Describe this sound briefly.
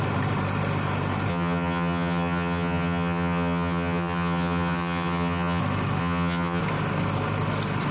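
Heavy diesel engine of the earthmoving machinery running steadily at close range.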